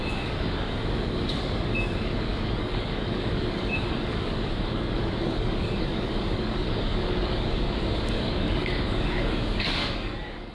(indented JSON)
{
  "title": "Tainan Station, 台南市東區 - Footsteps",
  "date": "2017-02-18 09:16:00",
  "description": "From the station platform, Footsteps, Through the underground passage, Go to the station exit",
  "latitude": "23.00",
  "longitude": "120.21",
  "altitude": "22",
  "timezone": "GMT+1"
}